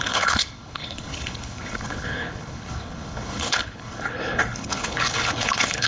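A few sharp clicks and scrapes of a knife blade against wild oyster shells as oysters are prised from a clump on a stony shore: one click about half a second in, a single sharp one near the middle, and a quick run of clicks near the end.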